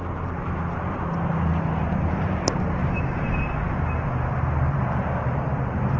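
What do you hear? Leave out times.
Road traffic heard from a moving bicycle: a motor vehicle's engine running close by over road noise.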